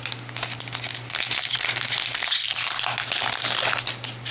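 A trading-card pack wrapper crinkling and tearing as it is pulled open by hand: a dense run of crackles, thickest in the middle and thinning out near the end, over a steady low hum.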